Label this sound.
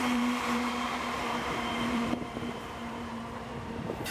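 freight train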